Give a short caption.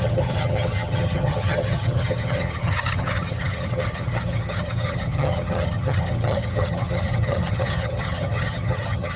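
Metal meat grinder running steadily with a constant hum, crunching colourful cookie sticks in its auger, with many small crackles and clicks from the breaking cookies.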